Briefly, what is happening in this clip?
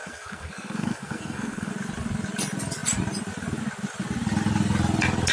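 Hand chisel tapped into wood as a dome is carved.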